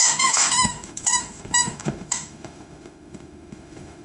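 Squeaker in a plush toy squeaked over and over as a small dog bites down on it. There is a quick run of high squeaks in the first second, then three single squeaks about half a second apart.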